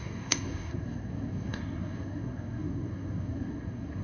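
A single sharp click about half a second in as a Ganzo G7531 folding knife's blade is swung open and its axis lock snaps into place, then a fainter click; otherwise quiet room tone with a faint steady hum.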